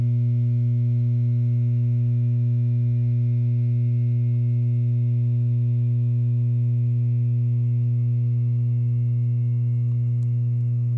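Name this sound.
lamp ballast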